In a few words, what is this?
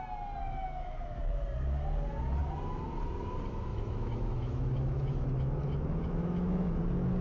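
siren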